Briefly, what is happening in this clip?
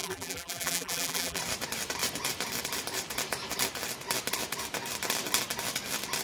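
Wire-feed welder arc crackling steadily while a bead is run, with the wire speed turned up; it starts abruptly.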